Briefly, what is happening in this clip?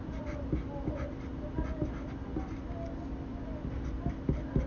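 Graphite pencil writing on a small piece of paper: light, irregular scratching strokes and ticks of the lead, over a steady low hum.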